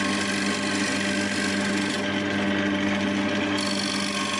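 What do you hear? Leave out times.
Small wood lathe running with a steady motor hum while a hand-held turning tool cuts the edge of a spinning ash bowl blank, giving a continuous rasping as shavings come off.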